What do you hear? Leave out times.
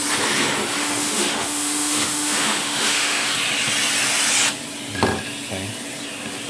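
Electrolux 87 vacuum cleaner running steadily, a constant motor hum with a rush of air, as its long bent crevice tool sucks dust out of a thick cloth vacuum bag. Short knocks and rustles come from the nozzle working inside the fabric.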